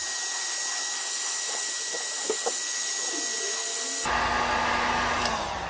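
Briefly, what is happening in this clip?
Electric heat gun blowing hot air onto a seized pedal, a steady rushing hiss with a thin high whine from its fan.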